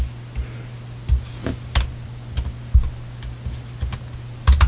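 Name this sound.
keyboard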